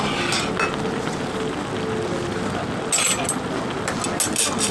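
Spicy tteokbokki and ramen noodles simmering and sizzling in a shallow pan, with sharp clinks of metal utensils against the pan and dishes: one just under a second in, a cluster about three seconds in, and several more near the end.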